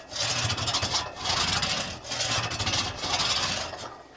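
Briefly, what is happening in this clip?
One-man crosscut saw with Tuttle teeth rasping back and forth through a gray birch log, starting the cut in a chipped V groove with slow, steady strokes.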